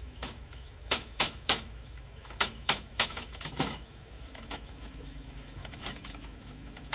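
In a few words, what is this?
bamboo strips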